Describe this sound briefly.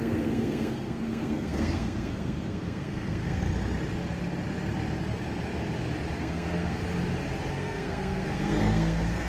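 City street traffic: cars running past.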